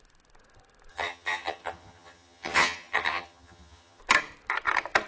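Small metal nuts being snugged up with a hand wrench, the tool clicking and clinking against the nuts and metal mounting bracket. The clicks come irregularly in small clusters, the loudest about two and a half and four seconds in.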